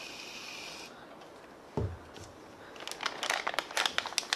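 Shaving foam hissing out of an aerosol can, stopping about a second in. A soft thump follows, then from about three seconds the crackly crinkling of a plastic piping bag being handled.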